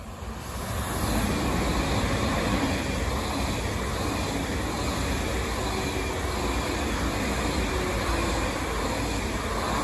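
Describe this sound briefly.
ICE high-speed electric train passing close by at speed.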